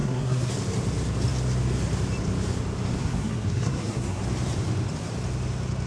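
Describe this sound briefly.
Lifeboat's engine running steadily under way, a low even drone, with water rushing past the hull and wind. Now and then there is a short, louder hiss of spray.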